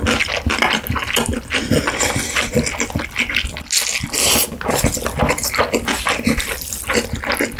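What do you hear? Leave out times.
Close-up eating sounds of Korean cold noodles (naengmyeon) in broth: wet slurping and chewing with many short clicks.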